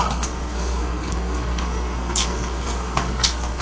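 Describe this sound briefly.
Scattered light clicks and taps of a spoon against a plastic food tub while eating porridge.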